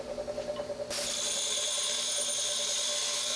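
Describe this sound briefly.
Baldor bench grinder running with a steady motor hum.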